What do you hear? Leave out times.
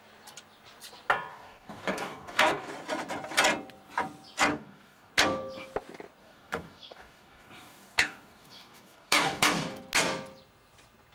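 Steel repair plates and tools clanking and knocking against a Land Rover Series III 88's rusty steel chassis.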